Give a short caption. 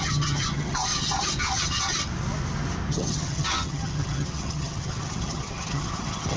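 Egg fried rice being stir-fried in a wok: a long-handled metal ladle scrapes and clanks against the iron pan over the sizzle of the frying rice.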